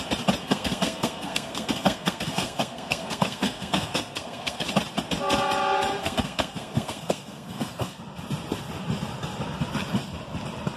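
Narrow-gauge passenger coaches rolling past close by, their wheels clattering over the rail joints in a quick, even rhythm that thins out near the end as the train moves away. About halfway through, the locomotive's horn sounds briefly.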